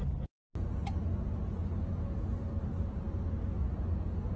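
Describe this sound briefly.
Steady low rumble of a car's engine and road noise heard inside the cabin.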